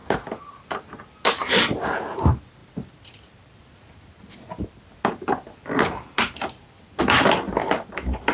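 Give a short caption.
Clear plastic bags around a boxed toy robot figure crinkling as it is handled, with several sharp clicks.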